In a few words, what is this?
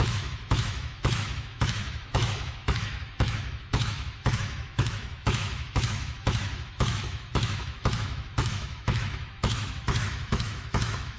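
basketball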